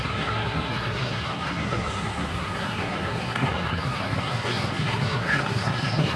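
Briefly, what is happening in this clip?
Kobelco long-reach excavator's diesel engine running steadily as the machine swings its boom and lowers its arm.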